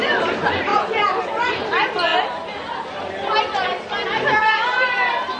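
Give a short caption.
Chatter of many teenagers talking at once as they walk through a crowded school hallway, with overlapping voices and no single speaker standing out.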